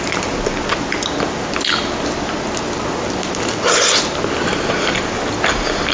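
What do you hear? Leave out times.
Close-miked eating of rotisserie chicken: wet chewing and mouth clicks going on throughout.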